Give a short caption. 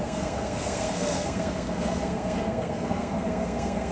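Steady drone of a cruise ship's machinery, with a few even hum tones under a rushing of wind.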